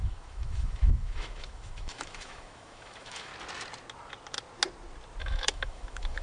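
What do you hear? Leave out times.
Small wrench clicking and scraping on the terminal nuts and copper cable lugs of two 6-volt batteries as they are wired in series. The result is a run of irregular metallic clicks and clatters, with intermittent low rumbles.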